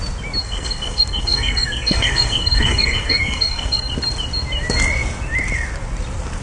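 Songbirds singing faintly: one repeats a quick high note at two alternating pitches, about four a second, stopping about four and a half seconds in, while another gives a few lower slurred chirps.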